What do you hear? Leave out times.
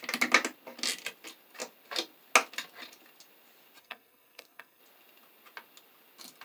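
Irregular clicks, taps and light rattles of a light switch and its stiff wires being pushed and folded back into a switch box by hand.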